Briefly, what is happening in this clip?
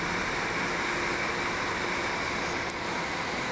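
Intercity coach's engine running as the bus pulls out of its bay and drives off, heard as a steady, even vehicle noise over the terminal's traffic.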